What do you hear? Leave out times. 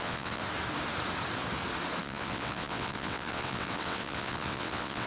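Rushing water of a fast-flowing stream in spate, a steady even noise.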